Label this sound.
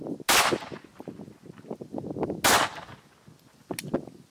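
pistol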